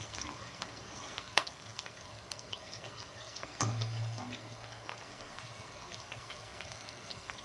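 Okra pakoda deep-frying in hot oil in a kadai: a faint, steady sizzle dotted with many small crackles, and two sharp clicks about two seconds apart.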